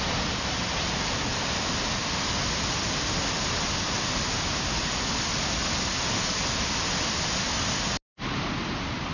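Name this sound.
waterfall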